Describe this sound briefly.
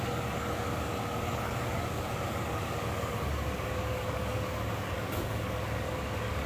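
Zoomlion 100E tracked combine harvester's diesel engine running steadily and loudly as the machine drives on its tracks.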